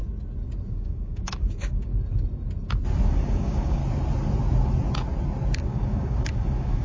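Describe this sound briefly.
Road and engine noise inside a moving car's cabin, a steady low rumble with no speech.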